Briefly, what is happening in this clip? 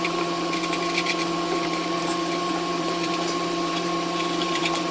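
Felt-tip marker scratching on paper in short strokes as figures are written, over a steady electrical hum.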